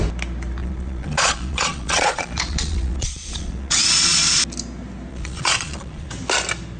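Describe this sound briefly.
Golf-club building work sounds: a string of sharp clicks and taps.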